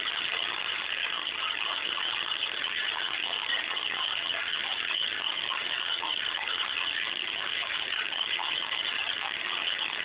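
Aquarium water bubbling and trickling: a steady fizz full of small, irregular ticks and crackles.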